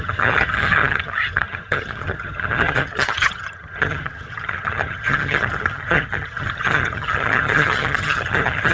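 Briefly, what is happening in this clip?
Wind buffeting the microphone of a camera mounted on a Laser sailing dinghy's deck, with water rushing and splashing irregularly against the hull as it sails.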